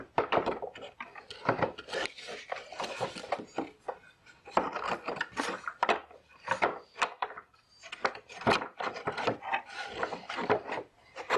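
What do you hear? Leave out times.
Irregular scraping, rubbing and clicking as a push mower's front axle is worked by hand into its 3D-printed plastic bracket, with short knocks in between.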